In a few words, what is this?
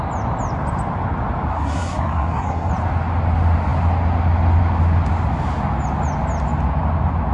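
bird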